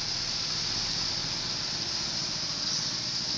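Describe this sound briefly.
Go-karts running steadily past on a concrete track.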